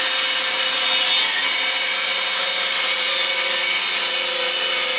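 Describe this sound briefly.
Table saw ripping a pine board.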